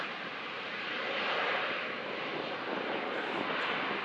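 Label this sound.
jet engine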